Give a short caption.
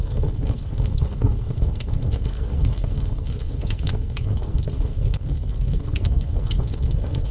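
A fire crackling: many small, irregular pops and snaps over a steady low rumble.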